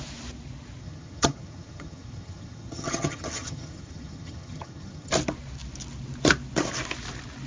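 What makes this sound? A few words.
slime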